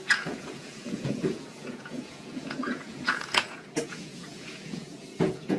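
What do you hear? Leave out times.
A kitten batting and pouncing on small plastic lids on a wooden floor: scattered clicks and knocks of plastic on wood, with its paws scrabbling and thumping.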